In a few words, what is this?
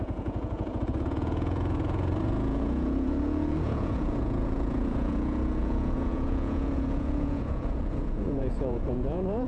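motorcycle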